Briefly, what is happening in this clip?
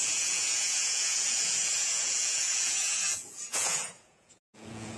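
6 kW fiber laser cutter cutting 10 mm carbon steel: a loud, steady hiss of the assist-gas jet through the nozzle and the cut.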